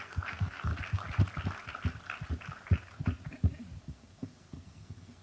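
Audience applause, many irregular claps that die away about four seconds in.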